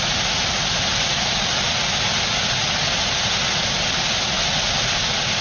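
Steady rushing of whitewater pouring down a small rocky waterfall.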